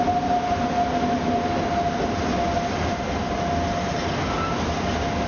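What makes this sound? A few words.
freight train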